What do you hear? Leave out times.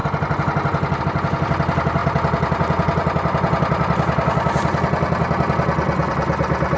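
Small engine of an outrigger boat running steadily under way, with a fast, even pulsing beat and a rush of wind and water.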